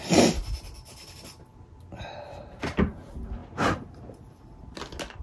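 Pastel pencil being sharpened, its lead scraped in a handful of short, irregular rubbing strokes.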